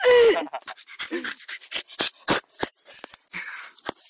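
Staffordshire Bull Terrier mix playing with a dry branch: a string of sharp cracks and crackles as twigs snap and scrape, with panting. Two short, loud vocal cries stand out, one about half a second in and one near the end.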